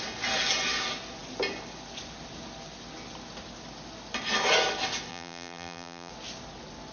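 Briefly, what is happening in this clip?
Spatula stirring sausage into apples and onions in a nonstick frying pan, in three short bursts of scraping.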